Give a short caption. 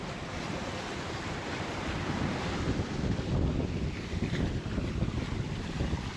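Wind buffeting the microphone over the sea rushing along a sailboat's hull while it is under way, a steady rough rumble heaviest in the low end.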